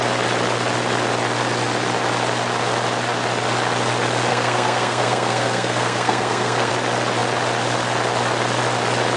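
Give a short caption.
Light propeller plane's engine and propeller running steadily, a constant low drone heard from inside the cabin.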